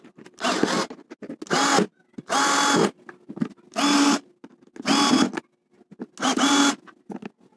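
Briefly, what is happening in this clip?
Cordless drill-driver driving wood screws through the mounting plates of swivel casters into an MDF board.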